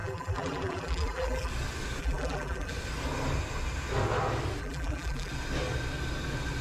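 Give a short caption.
Steady low mechanical rumble of running machinery.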